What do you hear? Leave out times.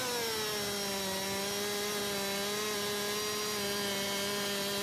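Ported Solo 7910 two-stroke chainsaw fitted with a Dolmar 681 cylinder cutting through a log: a few quick revs.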